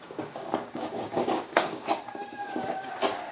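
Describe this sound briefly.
Kitchen shears snipping the wing tips off a raw turkey, with irregular clicks, knocks and crinkles from the disposable aluminium roasting pan as the bird is handled in it.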